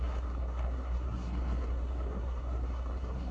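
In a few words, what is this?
train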